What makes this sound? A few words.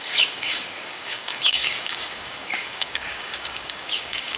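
prawn shell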